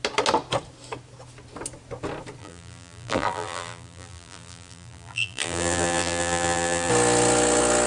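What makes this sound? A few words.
espresso machine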